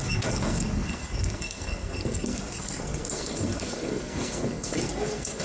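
Eltis intercom door panel beeping a pulsed high tone for about three seconds as an iButton key fob is read, signalling the door lock is released. A sharp click comes under half a second in, followed by rattling and knocks of the key fob and door being handled.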